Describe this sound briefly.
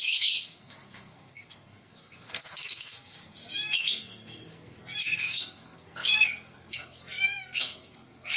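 Lovebirds calling.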